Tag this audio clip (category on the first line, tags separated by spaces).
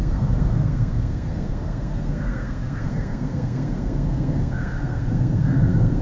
Soundscapes > Nature
Dendrophone field-recording